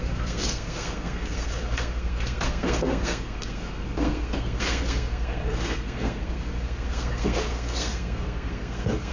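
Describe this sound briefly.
Stack of trading cards being handled on a table: irregular light taps and knocks as the cards are squared up, sorted and set down, over a steady low hum.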